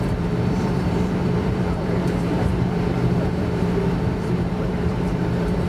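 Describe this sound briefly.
Airbus A320 cabin noise while taxiing, heard from a seat over the wing: the jet engines at idle and the cabin air make a steady hum with a faint high whine.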